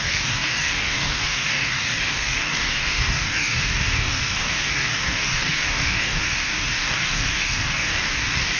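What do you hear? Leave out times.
Bigăr waterfall: water pouring off a rounded moss-covered stone as a sheet of many small streams and splashing steadily into the basin below. The splashing is a constant hiss with a low, uneven rumble underneath.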